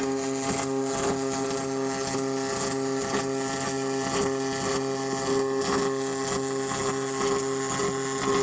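MIG welder running a continuous bead on aluminum: a steady buzzing hum from the arc with a crackling hiss over it, unbroken throughout.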